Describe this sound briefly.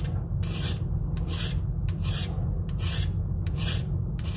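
400-grit sandpaper wrapped around a pen, wetted with dish soap, stroked along the recurved edge of a steel boning knife.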